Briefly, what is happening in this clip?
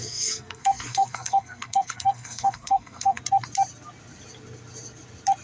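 Phone keypad beeping as a number is dialed, a quick run of about a dozen short tones with small taps.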